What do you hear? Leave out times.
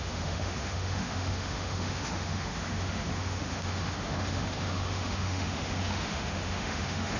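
Water running and trickling down a stepped stone channel in small cascades: a steady, even rushing hiss.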